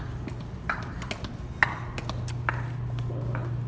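Footsteps of boots on a hard hallway floor, sharp heel clicks about every half second that echo, over a steady low hum.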